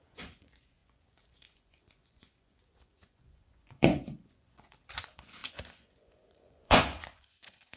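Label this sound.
plastic wrapper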